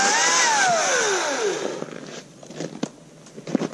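Ryobi 40V battery chainsaw cutting a branch: its electric motor whine climbs briefly, then winds down over about a second. A few scattered cracks and knocks follow.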